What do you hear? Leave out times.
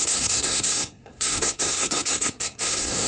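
Gravity-feed paint spray gun hissing in repeated bursts as the trigger is pulled and released, with short breaks between passes.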